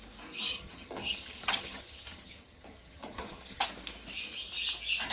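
Parakeet's beak and claws clicking and scraping on wire cage bars as it climbs. There are two sharper clicks, one about one and a half seconds in and one about three and a half seconds in, and a few faint bird chirps.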